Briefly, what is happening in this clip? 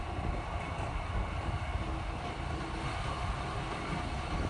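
Motorcycle running at steady road speed, its engine and road noise under heavy wind rumble on the microphone.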